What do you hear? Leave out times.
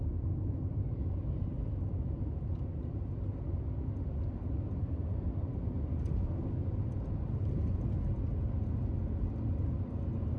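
Car driving at a steady speed: an even low rumble of road, tyre and engine noise, heard from inside the car.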